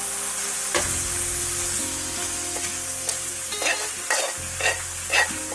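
Venison liver and onions sizzling in hot bacon grease in a frying pan while they are scraped out with tongs. A metal utensil clicks and scrapes against the pan several times in the second half.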